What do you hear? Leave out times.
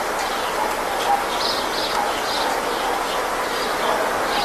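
Steady outdoor background noise with scattered faint, short, high bird chirps.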